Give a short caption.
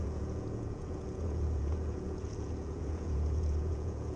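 Jet ski engine running at a steady idle, a low even hum, with wind buffeting the microphone.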